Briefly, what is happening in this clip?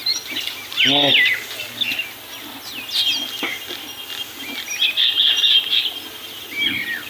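Small birds chirping faintly and repeatedly, in many short calls.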